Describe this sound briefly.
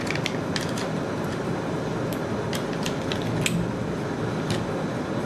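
Scattered sharp little clicks and taps of a pair of plastic in-ear earbuds being handled and pulled apart in the fingers, some in quick clusters, over a steady background hiss.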